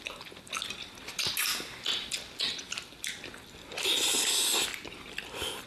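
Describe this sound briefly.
Close-miked chewing and biting of pizza with a crisp, flaky crust: scattered small crunches and mouth clicks.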